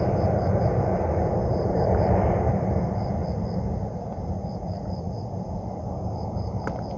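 Insect chirping: a high, pulsed chirp repeating in short groups about once a second, over a low rushing noise that fades gradually.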